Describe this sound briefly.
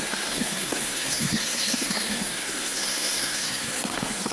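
Steady monsoon rain hissing down.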